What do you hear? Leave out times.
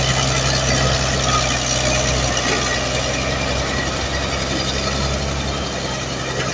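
Caterpillar D6D bulldozer's six-cylinder diesel engine running steadily under load as the blade pushes wet clay.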